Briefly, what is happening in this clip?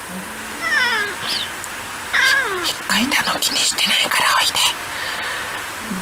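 A tabby cat meowing several times, short calls that fall in pitch, with soft clicks and rustling in between.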